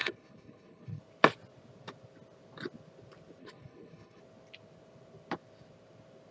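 Scattered light clicks and taps of hard plastic being handled: a diamond-painting drill storage box and a plastic sorting tray being picked up and set down. The sharpest click comes about a second in, with a few fainter ones after it.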